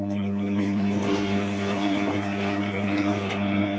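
Electrolux Time Manager front-loading washing machine running: a steady machine hum with a low drone comes on right at the start and holds.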